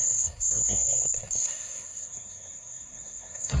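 Crickets trilling: a high, steady trill that comes in long stretches with short breaks for the first second and a half, then carries on more faintly.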